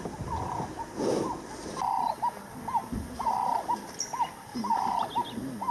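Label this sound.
bird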